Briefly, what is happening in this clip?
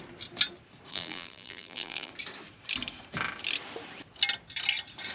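Ratchet and spark plug socket clicking and clinking against metal in short scattered bursts as a spark plug is backed out of the engine.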